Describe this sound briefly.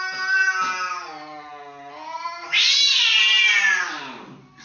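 Angry domestic cat yowling, a string of about six long, wavering cries with short breaks between them.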